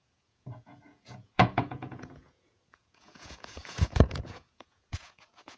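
Close-up thumps and knocks with rustling, from the camera being handled and swung about: a sharp knock about a second in, a cluster of heavier thumps around four seconds, then a few light clicks.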